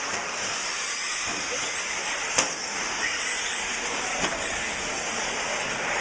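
Radio-controlled short-course trucks racing on an indoor track, their electric motors and tyres making a steady whirring hiss. There is one sharp knock about two and a half seconds in and a smaller one a couple of seconds later.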